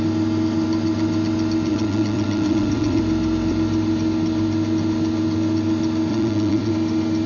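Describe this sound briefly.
Cortini L300 milling machine cutting aluminium at high spindle speed with a 10 mm end mill taking a 15 mm deep cut: a loud, steady machining hum and whine that stays even throughout.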